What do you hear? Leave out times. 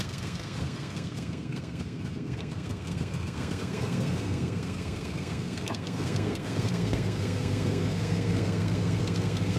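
Old Jeep's carburetted petrol engine being started after years unused, fed petrol straight into the carburettor because its diaphragm fuel pump delivers too little.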